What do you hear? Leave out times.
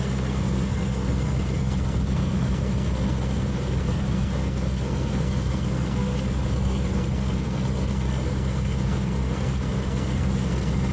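Transport aircraft's engines running with a loud, steady drone, heard in the cargo hold with the rear ramp open, with a rush of wind noise over it.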